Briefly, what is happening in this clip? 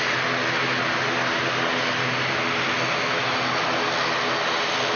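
ATR 72-500 turboprop airliner's two Pratt & Whitney PW127 engines running at taxi power: a steady propeller drone under a loud high turbine hiss.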